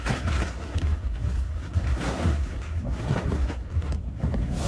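Plastic bag and fabric bag rustling and shuffling as they are handled and lifted during packing, with a louder rustle near the end, over a steady low hum.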